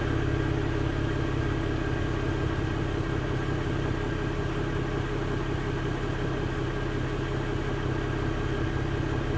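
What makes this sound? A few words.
car exhaust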